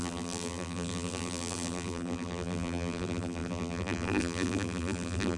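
Plastic motorcycle helmet visor being handled and offered up to the helmet shell, giving a few light clicks and taps, the sharpest about halfway through and another near the end. A steady low hum runs underneath.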